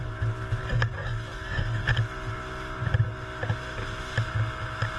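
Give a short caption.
Small open fishing boat's motor running steadily at speed, with the hull slapping and splashing through choppy water in irregular thumps.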